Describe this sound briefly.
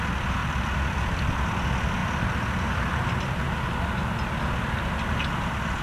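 Farm machinery running with gusts of wind buffeting the microphone.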